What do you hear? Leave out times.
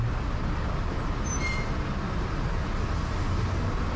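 City street traffic heard from a car stopped at an intersection: a steady low rumble of idling engines.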